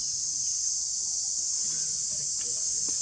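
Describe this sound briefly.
Steady, high-pitched insect chorus that runs on unbroken, with faint scattered ticks beneath it.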